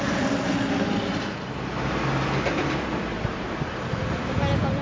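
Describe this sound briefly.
Road traffic on a city street: a steady wash of passing cars.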